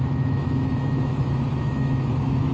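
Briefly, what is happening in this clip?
Utility bucket truck's engine idling steadily, a low even drone that does not change.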